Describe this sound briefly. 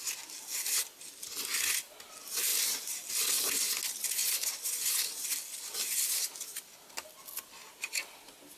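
Fingers and a wooden stick scraping and kneading gritty, powdery candy dough against a plastic tray.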